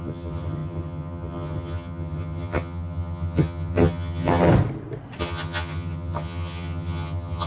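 A cardboard model-kit box handled and its lid lifted off, with a cluster of knocks and scuffs about three and a half to four and a half seconds in, followed by lighter crinkling of the plastic bag holding the paper instruction sheets.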